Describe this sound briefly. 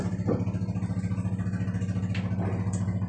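A steady low machine hum, like an engine or motor running.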